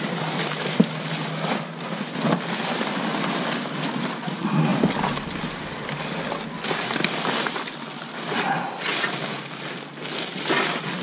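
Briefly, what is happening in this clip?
Rummaging through a dumpster's contents: items being shifted and handled, with irregular knocks, rustles and clinks.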